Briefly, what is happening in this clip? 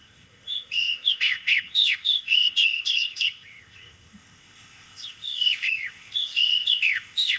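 Oriental magpie-robin (kacer) singing.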